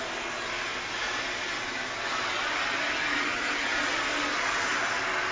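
Shark Apex vacuum running in powered lift-away mode: a steady rush of motor and suction air through the wand and attachment, growing a little louder partway through.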